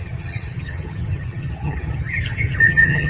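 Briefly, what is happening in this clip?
Outdoor ambience.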